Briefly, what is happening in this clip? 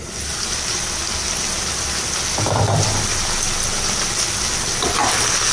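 Vegetables and soya chunks frying in oil and masala in a kadai.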